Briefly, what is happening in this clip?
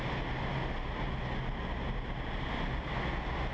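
Steady, loud rush of the upward airflow in an indoor vertical wind tunnel's flight chamber, with the air blasting over the microphone.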